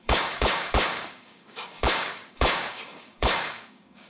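Six sharp gunshot-like bangs, each with a short echoing tail: three in quick succession, then three more about half a second to a second apart.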